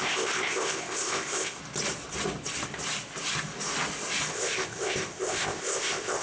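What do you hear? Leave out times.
A metal spoon stirring and scraping a crumbly flour, butter and milk mix around a stainless steel mixing bowl, with scattered sharper clicks of the spoon against the metal. This is scone dough being mixed just after the milk goes in.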